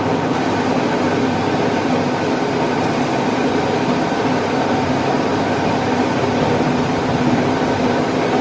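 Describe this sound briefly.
Steady mechanical hum and hiss that does not change.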